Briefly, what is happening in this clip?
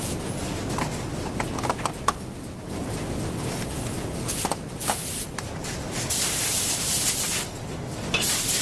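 Clicks and knocks of an automatic air hose reel being handled and taken apart.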